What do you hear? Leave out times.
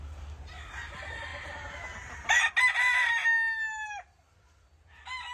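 Several caged gamefowl roosters crowing over and over, one call after another and sometimes overlapping, with some clucking between crows. A steady low hum runs underneath.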